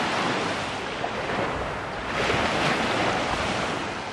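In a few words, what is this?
ocean waves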